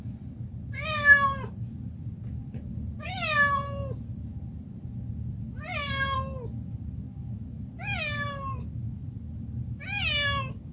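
Domestic cat meowing over and over: five long meows about two seconds apart, each sliding down in pitch, over a low steady hum.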